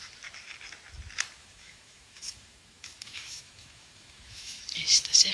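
Card and paper pages of a handmade scrapbook album being handled and turned: soft rustling and sliding with a few light taps, and a louder rustle near the end.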